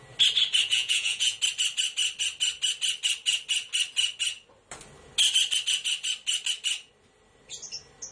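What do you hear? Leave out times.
Kingfisher calling.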